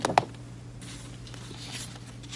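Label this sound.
paper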